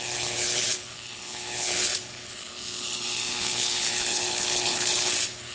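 A steady buzzing drone with a fixed pitch. It swells louder and drops back abruptly three times.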